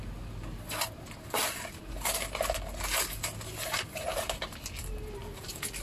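Irregular crinkling and rustling as a rolled skateboard grip tape package is picked at and opened by hand, with scattered small clicks and scrapes of handling.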